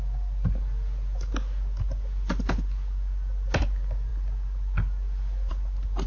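Computer keyboard and mouse: about nine separate, unevenly spaced keystrokes and clicks over a steady low hum.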